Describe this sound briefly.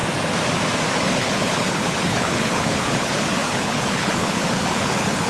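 Mountain river in spring flow rushing steadily, a constant even hiss of water.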